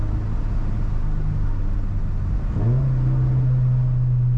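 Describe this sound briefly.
Toyota GR86/Subaru BRZ flat-four engine through an aftermarket sports exhaust, heard from inside the cabin while driving. The note climbs under throttle and drops sharply at each gear change, several times.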